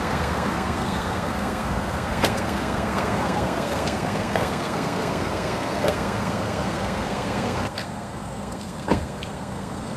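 Chevrolet pickup's engine idling steadily. About eight seconds in it gives way to quieter outdoor background with a single sharp tap.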